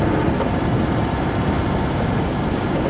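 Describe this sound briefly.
Steady outdoor street ambience with vehicle traffic noise running through it.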